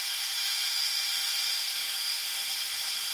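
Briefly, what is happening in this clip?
A 36-grit bowl grinding disc spinning in a machine spindle and grinding across the face of a metal block, making a steady, loud grinding noise.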